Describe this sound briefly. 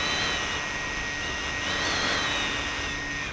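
Wind rushing over an onboard camera on a Multiplex FunCub electric RC plane in flight, with the whine of its electric motor and propeller.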